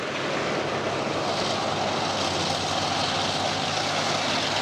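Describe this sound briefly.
Armoured vehicles and army trucks of a military column driving past on a wet road.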